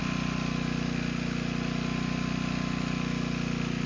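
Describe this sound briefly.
Dayton portable generator's engine running steadily at constant speed.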